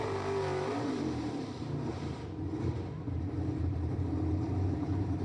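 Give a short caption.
Pickup truck pulling engine revving up from the starting line.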